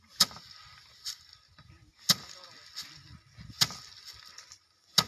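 Bundles of harvested rice stalks beaten by hand against a wooden threshing frame: five sharp whacks at uneven spacing, about a second or more apart, each followed by a brief rustle of straw and loosened grain.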